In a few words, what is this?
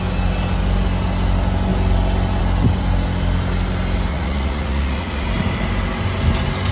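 car engine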